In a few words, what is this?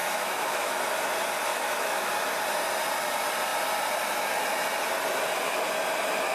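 hair dryer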